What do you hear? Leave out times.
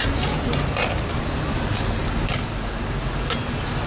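Metal spatula scraping and clinking against a metal frying pan as a bread omelette is turned, with many short sharp clicks. Under it runs a steady rumble of road traffic.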